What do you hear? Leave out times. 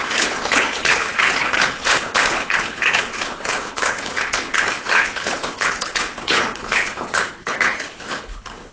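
Audience applauding.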